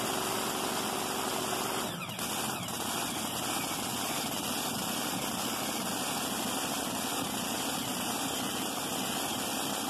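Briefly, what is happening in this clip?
Supercharged V8 engine of a mini modified pulling tractor running steadily through open zoomie headers.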